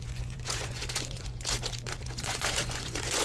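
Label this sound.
card pack wrapper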